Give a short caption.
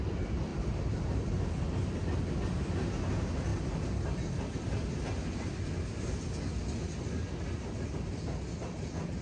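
CSX freight train rolling past: a steady, loud noise of steel wheels running on the rails.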